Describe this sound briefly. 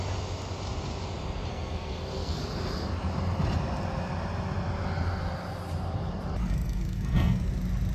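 Truck engines running as a pickup with a snowplow blade and a heavy work truck drive through snow.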